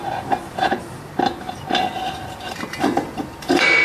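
Finned BMW motorcycle cylinder head being turned around and reseated by hand on a metal milling fixture: a string of irregular metal-on-metal clunks and scrapes, some with a brief ring, the loudest scrape near the end.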